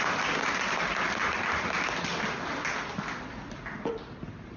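Audience applauding, the clapping fading away over the last two seconds.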